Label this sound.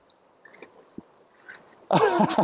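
human voice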